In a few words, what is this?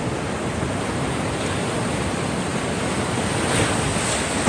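river rapids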